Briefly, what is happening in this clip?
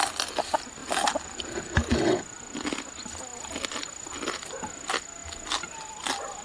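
Eating at a table: chewing and mouth noises, with sharp clicks of wooden chopsticks against a ceramic bowl, over a faint steady high-pitched tone.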